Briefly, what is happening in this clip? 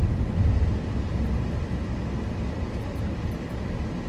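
Car driving: a steady low rumble of engine and road noise.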